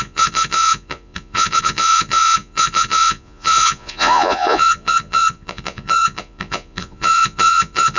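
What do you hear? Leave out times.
Vintage Air Ministry Morse practice buzzer, run off a 9-volt battery, keyed by hand in short and long beeps. The buzzing note comes from an electromechanical vibrating contact. Its pitch wavers slightly, which is put down to possible oxidation on contacts left unused for many years.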